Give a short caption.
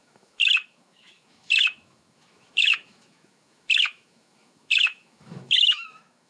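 Budgerigar calling.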